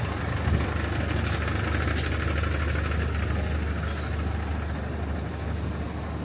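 Small Nissan utility truck's diesel engine idling with a steady low hum.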